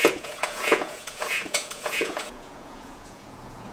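A string of light, irregular clicks and taps as a mountain bike wheel and its tire are handled, stopping about halfway through.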